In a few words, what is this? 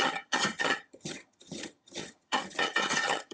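tool scraping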